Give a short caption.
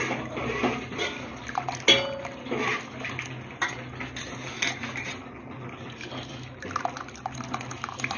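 Steel ladle scraping and clinking against a steel pot while stirring cooked rice in its starchy water.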